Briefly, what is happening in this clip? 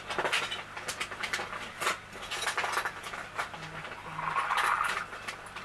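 Rummaging in search of a missing tape measure: an irregular scatter of small clicks, taps and rustles as objects are moved about.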